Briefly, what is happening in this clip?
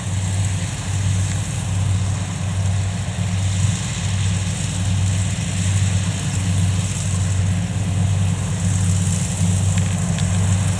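Kubota DC70 Plus combine harvester's diesel engine and threshing gear running under load while it cuts rice, a low drone that pulses evenly.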